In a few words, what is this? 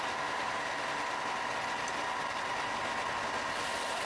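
belt sander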